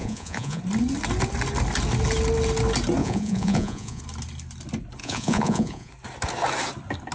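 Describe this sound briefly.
Techsew 810 post bed industrial sewing machine stitching a patch onto a cap, in two fast runs.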